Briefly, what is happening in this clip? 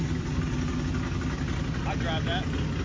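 Vehicles in a slow roadside cruise, among them a large lifted truck, running past close by with a loud, steady low engine rumble for most of the stretch.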